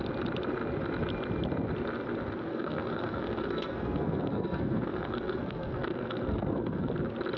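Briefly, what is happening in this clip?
Wind rushing over a vehicle-mounted action camera's microphone, mixed with road and engine noise from driving on a wet road, with many small taps and knocks throughout.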